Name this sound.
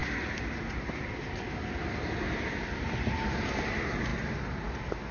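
traffic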